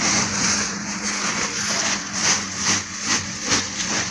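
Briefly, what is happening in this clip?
Chopped grass being shaken out of a woven plastic feed sack into a wooden trough.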